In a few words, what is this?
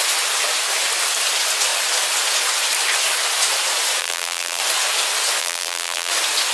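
rain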